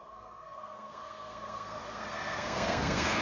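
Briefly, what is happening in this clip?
Passenger trains passing at speed on a main line.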